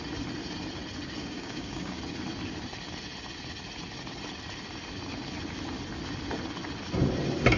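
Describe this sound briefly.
Sliced napa cabbage boiling in a pot of water at a rolling boil: steady bubbling and hiss.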